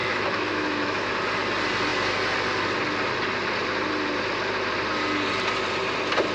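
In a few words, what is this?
excavator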